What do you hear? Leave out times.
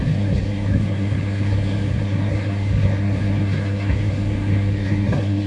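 Front-loading washing machine running with its drum turning through foamy water: a steady motor hum with water sloshing.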